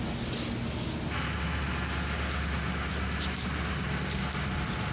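A steady machine hum and whir that switches on abruptly about a second in and then holds even, with a few faint ticks over it.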